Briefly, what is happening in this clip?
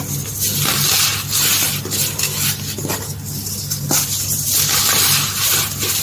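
Hands pressing and raking through loose baking soda powder, giving soft crunchy hisses with many small sharp crackles.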